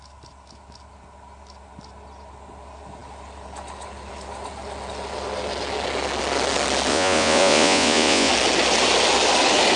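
Diesel-hauled passenger train approaching and passing close by: the locomotive grows steadily louder for about eight seconds, then the coaches roll past with loud, steady wheel and rail noise.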